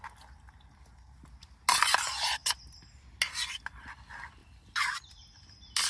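Metal spoon stirring and scraping in a camping pot of potatoes and stewed steak, in five short scrapes, the longest a bit over one and a half seconds in.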